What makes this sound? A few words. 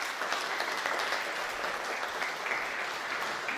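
audience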